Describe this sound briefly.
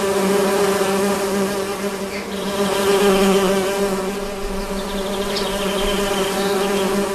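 Bees buzzing in a steady, continuous drone.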